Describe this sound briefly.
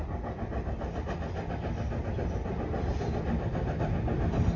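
Steam tank locomotive hauling coaches, approaching from a distance with its chuffing and running noise growing steadily louder.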